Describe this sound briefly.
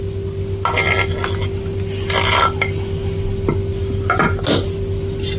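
Kitchen knife scraping on a wooden cutting board as sliced boiled chicken liver and gizzard are pushed off into a plate.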